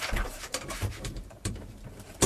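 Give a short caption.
Handling noise as seat cushions are shifted and a hinged wooden pop-up desk is lifted into place: irregular knocks, thumps and rustling throughout.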